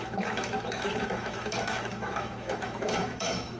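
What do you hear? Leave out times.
A spoon stirring a thickening chocolate sauce in an aluminium pot, scraping and knocking against the sides and bottom in a quick, repetitive rhythm.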